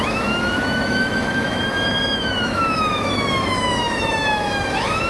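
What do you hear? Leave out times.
Town traffic running.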